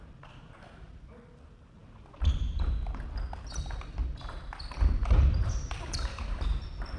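A table tennis rally starting about two and a half seconds in: the ball clicking sharply off bats and table in quick succession, with the players' feet thudding and squeaking on the wooden hall floor.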